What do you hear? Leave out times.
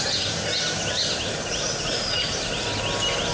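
Small wild birds chirping in a busy chorus.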